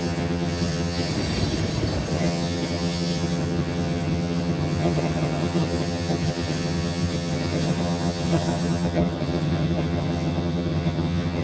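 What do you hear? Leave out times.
CSX freight cars rolling steadily across a steel girder railroad bridge, a continuous heavy rumble of wheels on rail. High-pitched wheel squeal comes and goes at times.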